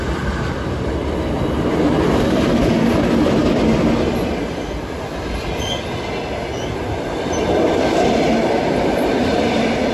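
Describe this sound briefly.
Passenger coaches of a long-distance train rolling past along the platform, their wheels rumbling on the rails. The rumble swells and fades in waves.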